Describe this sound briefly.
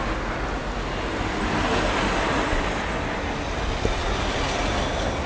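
Street traffic: cars, vans and trucks driving past on a busy road, a steady wash of engine and tyre noise with single vehicles swelling in as they pass.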